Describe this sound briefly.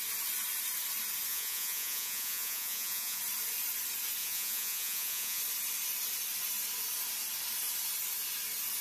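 Five-axis waterjet cutting glass: a steady, loud hiss from the high-pressure jet, with a steady low machine hum underneath.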